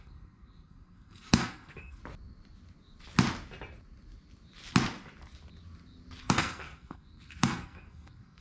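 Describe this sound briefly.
A bat striking tossed balls over and over in soft-toss batting practice.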